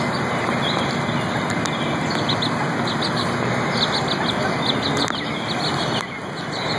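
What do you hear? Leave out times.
Mallard ducklings peeping faintly in short, high notes scattered over steady background noise.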